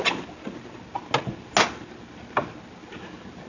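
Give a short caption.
Fidget spinner packaging being handled and pried open.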